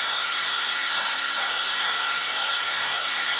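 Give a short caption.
Einhell electric heat gun running, a steady blowing hiss with a faint high whine from its fan and motor.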